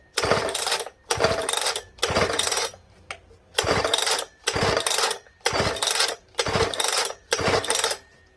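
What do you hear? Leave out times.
Partner K700 two-stroke cut-off saw being pull-started on choke.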